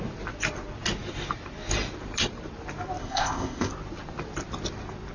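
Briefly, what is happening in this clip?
Soft, close-up eating sounds of a man eating rice and curry with his hand: wet chewing and lip smacks in irregular short clicks.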